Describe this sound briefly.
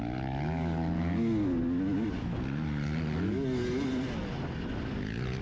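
Two-stroke dirt bike engine racing hard on a dirt trail.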